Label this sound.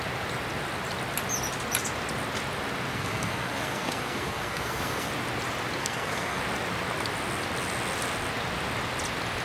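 hummingbird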